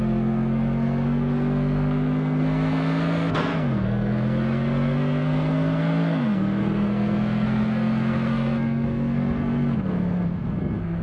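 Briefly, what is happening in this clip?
Porsche Panamera engine accelerating hard under load, its pitch climbing through each gear and dropping sharply at every upshift, several times over.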